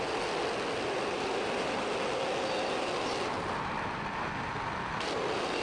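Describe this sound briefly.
Woodland Mills HM130 portable bandsaw mill running under load, its gas engine and band blade sawing through a shagbark hickory log in one steady, loud drone.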